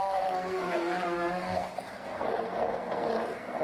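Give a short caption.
Hand-held immersion blender running in a tall plastic beaker, puréeing strawberries with sugar and a little cream.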